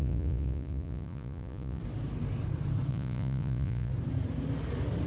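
Motor vehicle engines in nearby road traffic, a steady low drone that swells around three to four seconds in as a vehicle passes close.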